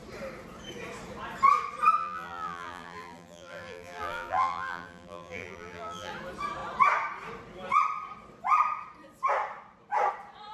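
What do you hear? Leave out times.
A dog whining and yipping.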